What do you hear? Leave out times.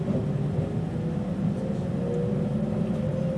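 JR West 221 series electric train with field-added excitation control running under power, its traction motor and gear whine climbing steadily in pitch as it gathers speed over a rumbling bed of running noise.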